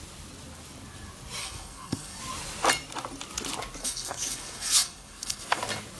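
Soft rustling and a few sharp clicks and taps of a hand handling a small kitten and picking it up, loudest about two and a half seconds in and again about four and a half seconds in, over a low room hum.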